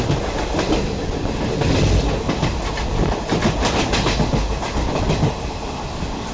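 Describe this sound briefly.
Poorna Express passenger coach running at speed, heard from beside the coach side: a steady rumble of wheels on rail with clickety-clack over the rail joints.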